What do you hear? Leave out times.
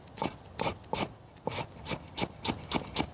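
A cleaver chopping spring onions on a wooden cutting board.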